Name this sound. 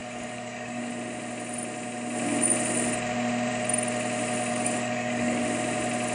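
lathe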